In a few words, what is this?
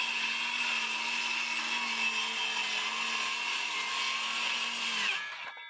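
circular saw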